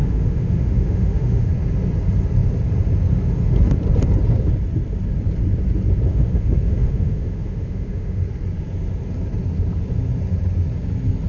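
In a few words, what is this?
vehicle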